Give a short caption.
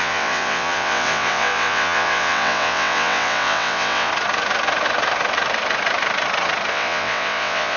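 Vintage Nuffield tractor engines running steadily at idle.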